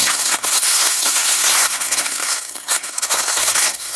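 Thin black plastic mailer bag crinkling and crackling as it is cut open with scissors and pulled apart, a dense run of small crackles that is loudest in the first couple of seconds. It goes quieter near the end as the bubble-wrapped item inside is handled.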